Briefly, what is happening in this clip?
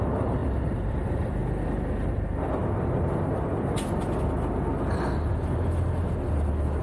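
River ferry's motor running steadily with a loud racket and a deep rumble underneath.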